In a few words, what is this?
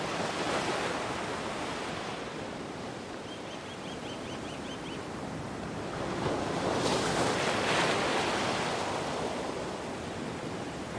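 ocean waves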